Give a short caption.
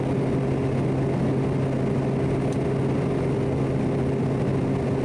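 Quest Kodiak 100's single turboprop engine and propeller droning steadily on final approach, a constant hum with a few level tones over a broad rush of air.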